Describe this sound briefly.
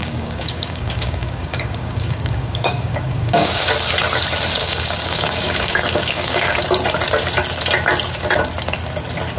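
Battered mussels deep-frying in hot oil in an electric deep fryer: a steady sizzle full of small crackles.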